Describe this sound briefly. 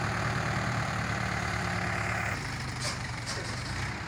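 Diesel tractor engine driving a tractor-mounted hydraulic crane, running steadily.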